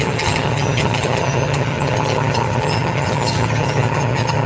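Heavy diesel machinery engine running steadily, a constant low hum with light ticking and rattling over it.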